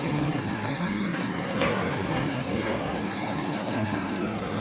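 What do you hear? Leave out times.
Overhead crane and its lifting gear working in a locomotive workshop: a steady machinery hum with a high whine, broken by about six sharp metallic clanks.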